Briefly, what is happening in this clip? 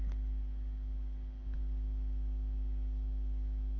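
Steady electrical mains hum with a buzz of evenly spaced overtones and a faint hiss.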